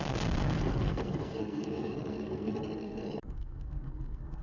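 Car dashcam audio: loud, rough road and driving noise, joined about one and a half seconds in by a steady pitched tone. Just under three and a half seconds in it cuts abruptly to the quieter, even hum of a car driving along a road.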